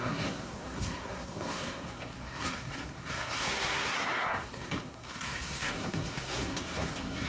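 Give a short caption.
A large soap-soaked foam sponge squeezed by hand over a sink of sudsy water.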